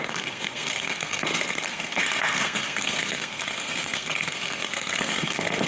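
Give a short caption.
'Fat Cat' firework fountain burning, a steady hiss of sparks scattered with crackling pops.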